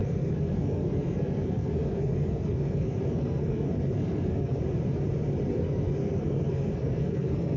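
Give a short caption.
Steady low rumble inside the cabin of an Airbus A220-300 airliner in flight, from its Pratt & Whitney PW1500G geared turbofan engines and the airflow past the fuselage.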